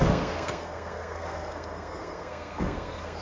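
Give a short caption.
Irish Rail 22000 Class diesel multiple unit running away into the distance, its steady low drone slowly fading.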